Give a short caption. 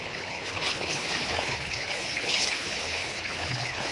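Leaves and plant stems rustling as someone pushes through dense undergrowth, a steady hiss with irregular low bumps underneath.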